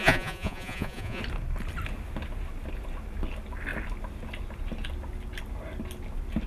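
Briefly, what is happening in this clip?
Bernese mountain dog chewing and licking.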